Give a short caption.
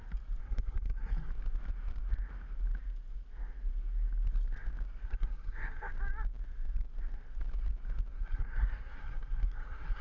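Wind buffeting a helmet-mounted camera's microphone during a fast downhill mountain bike run, with a steady low rumble and the bike rattling and clattering over the dirt trail.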